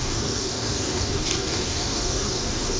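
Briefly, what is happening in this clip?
Steady rushing hum of a fan or air conditioning inside a vehicle.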